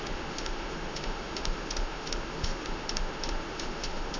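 Stylus tapping and scratching on a pen tablet during handwriting: a run of irregular light clicks, several a second, over a low steady hum.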